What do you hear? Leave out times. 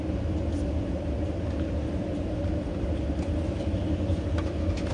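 Steady low rumble of a motor vehicle running, with a few faint ticks.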